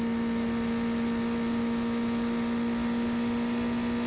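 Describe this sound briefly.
Onboard sound of a Formula 3 race car's engine.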